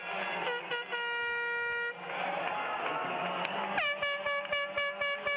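Air horns blasting over a cheering arena crowd. There is a long blast at the start, a few short toots and a second long blast, then a couple of seconds of crowd alone, then a rapid string of short blasts. Each blast dips sharply in pitch as it starts, then holds steady.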